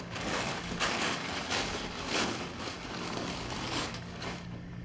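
Plastic bag rustling and crinkling in a run of uneven, loud surges that die away about four and a half seconds in.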